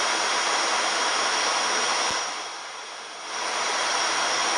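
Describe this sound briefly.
Cockpit noise of an ATR 72-600 descending on final approach: a steady hiss of airflow and engine noise from its Pratt & Whitney PW127M turboprops, with a thin high whine.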